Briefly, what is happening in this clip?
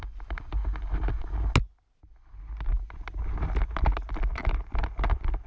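Movement noise from a player's gear and footsteps: irregular clicks, knocks and rustling over a rumble of wind and handling on the microphone.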